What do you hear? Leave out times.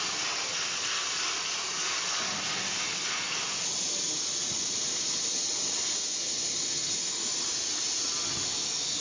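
Spindle of a Blue Elephant ELE1325ATC CNC router running with a steady whine as it cuts lock holes in a wooden door panel.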